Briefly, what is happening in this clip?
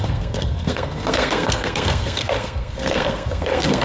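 Hard objects clattering and knocking as clutter is handled and moved around: an irregular run of clacks and thuds, some sharp and loud.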